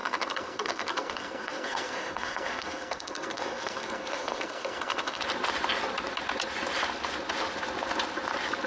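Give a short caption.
Small knife and gloved fingers working a hide's ear skin away from the cartilage.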